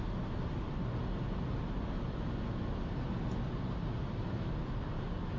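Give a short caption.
Cabin sound of a BMW 118i's 2.0-litre four-cylinder petrol engine under full throttle at about 185 km/h. The engine note climbs slowly.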